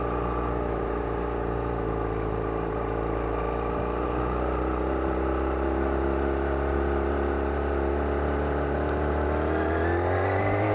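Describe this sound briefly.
Yamaha YZF-R6 inline-four engine running at low road speed.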